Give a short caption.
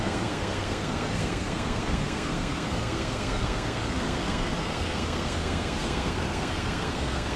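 Steady rush of Khlong Lan Waterfall's falling water, an even unbroken roar.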